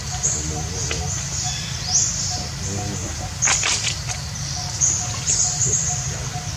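Outdoor ambience of birds chirping over a steady low rumble, with a high hiss that swells and fades in pulses and a faint short note repeating at an even pace. A couple of sharp clicks stand out about three and a half seconds in.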